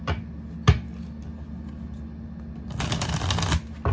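A deck of tarot cards being shuffled by hand: a few sharp card snaps in the first second, then a longer rush of cards sliding through the hands about three seconds in.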